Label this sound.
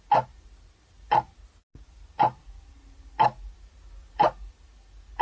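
clock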